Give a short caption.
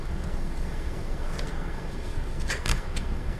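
Scattered light clicks and crinkles of cardstock being pressed and handled on a tabletop, over a low steady hum.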